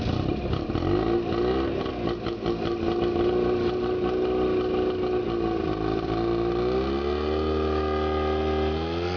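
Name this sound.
tractor engine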